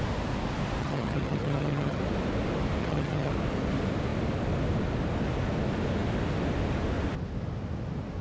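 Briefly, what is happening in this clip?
Whitewater of a mountain river rushing over rocks in rapids, a steady loud noise of water.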